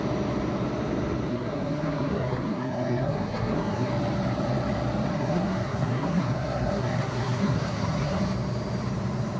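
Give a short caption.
Large packaged air-conditioning unit running, its compressor and condenser fans giving a steady hum with a constant whine above it, while it is charged with refrigerant from cylinders.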